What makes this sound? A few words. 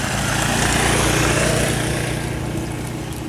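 engine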